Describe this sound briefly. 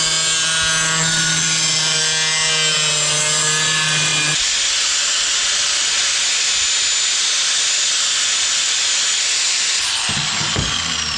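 Angle grinder with a cut-off wheel cutting sheet metal: a steady whine with a hiss from the cut.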